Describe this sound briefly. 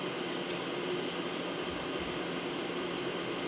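Steady fan noise: an even hiss with a faint low hum, unchanging throughout.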